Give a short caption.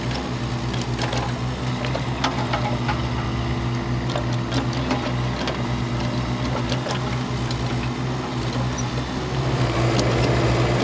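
Kubota mini excavator diesel engines running steadily while digging, with scattered clicks and clanks.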